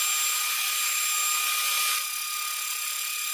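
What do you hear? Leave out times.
CNC milling machine spindle whining at a steady high pitch while the cutter mills aluminium alloy.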